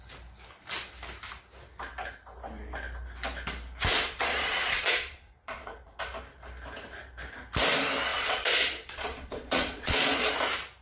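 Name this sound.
impact driver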